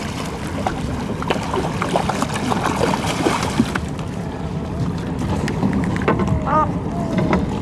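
Water splashing and knocks on a wooden boat as a big fish is netted and landed aboard, with many short knocks in the first half.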